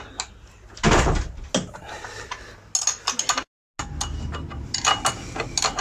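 Metal clicks and knocks of a spanner and a hand-turned nut on the front wheel spindle bolts of a Royal Alloy GP300 scooter, with one louder thump about a second in.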